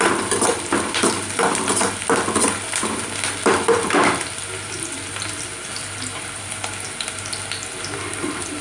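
Metal slotted spatula scraping and tapping against a kadai as Maggi noodles with onion are stirred, about three strokes a second, loudest near the end of the stirring. The stirring stops just before halfway, leaving a soft, steady sizzle of the noodles frying.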